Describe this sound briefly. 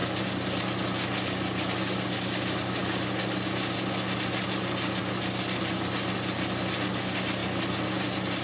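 Metal lathe running steadily.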